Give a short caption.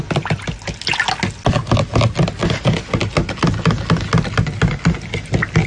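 Metal fork whisking coconut milk, made from coconut powder and water, in a plastic tub.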